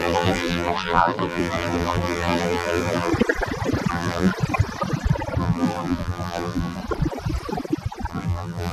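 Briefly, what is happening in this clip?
Wind buffeting the camera microphone while riding a BMW F800GS motorcycle, with the bike's parallel-twin engine running underneath.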